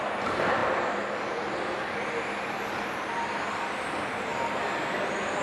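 Several 1:10 scale 4WD radio-controlled touring cars racing on a carpet track: a steady mechanical noise, with high motor whines gliding up and down as the cars speed up, brake and pass.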